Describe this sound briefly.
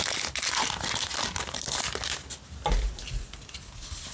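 Foil Yu-Gi-Oh! booster pack wrapper crinkling and tearing as it is ripped open by hand.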